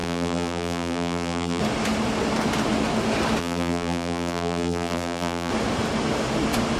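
Steady whoosh and low hum of running ventilation fans, with a few faint clicks.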